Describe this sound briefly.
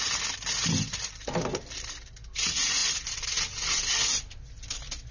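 Aluminium foil crinkling and rustling in bursts as it is folded and pressed around eggplants, with a few short knocks against the counter.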